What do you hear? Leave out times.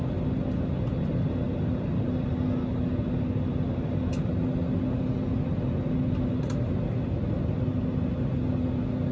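Airbus A320neo cabin noise heard from a window seat by the wing: the steady rush of the CFM LEAP-1A engines and airflow, with a steady low hum over it.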